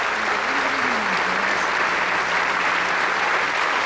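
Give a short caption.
Large audience applauding in a hall.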